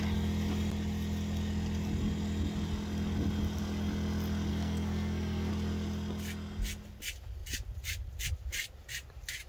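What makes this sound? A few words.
engine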